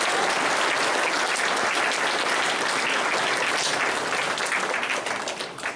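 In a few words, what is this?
audience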